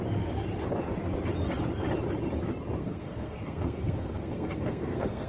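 Steel roller coaster train running along its track: a steady low rumble of the cars with wind buffeting the microphone.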